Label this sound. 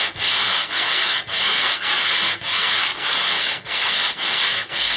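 hand sanding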